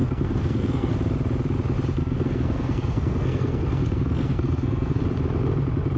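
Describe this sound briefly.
Enduro dirt bike engines running at low speed on a rocky climb.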